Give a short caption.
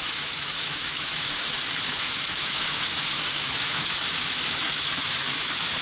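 Small creek waterfall running beneath a shell of ice, a steady hiss of falling and splashing water.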